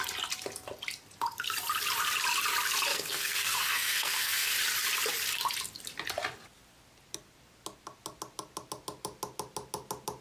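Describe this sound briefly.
Water splashing and sloshing in a plastic bucket as a small silver piece is scrubbed by hand, in several long bursts with short pauses between.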